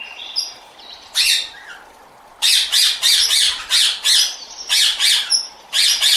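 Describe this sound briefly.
Parrot squawking.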